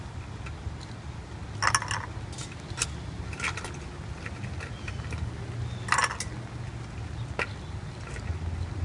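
Scattered clinks and knocks of ice being handled in a metal ice bucket and against a glass: about five separate sharp strikes spread through, over a low steady background hum.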